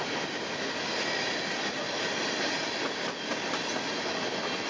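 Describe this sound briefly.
Empty coal hopper cars rolling past on steel wheels: a steady rumble and rattle of wheels on rail, with clicks over the rail joints and a faint wheel squeal.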